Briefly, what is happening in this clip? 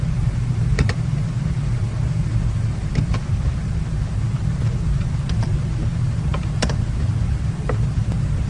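Steady low background hum, with a handful of short, sharp clicks scattered through it as a command is entered on a computer.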